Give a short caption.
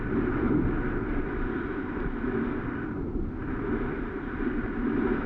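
Steady rush of wind on the microphone and the scrape of sliding over packed snow during a downhill run.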